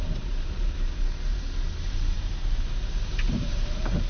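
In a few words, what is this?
windscreen wiper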